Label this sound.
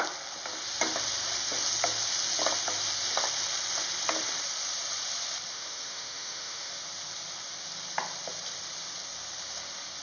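frying pan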